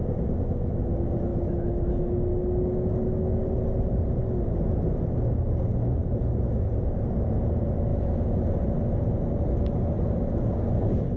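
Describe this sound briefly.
Scania K310UB bus's 8.9-litre five-cylinder DC9 diesel and ZF Ecomat automatic driveline running at steady cruise, heard from inside the front of the bus: a constant low rumble of engine and road noise with faint steady whines on top.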